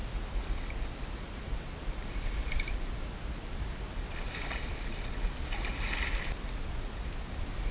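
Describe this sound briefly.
Water splashing at the surface where a rigged eel is being retrieved and a swirl breaks around it.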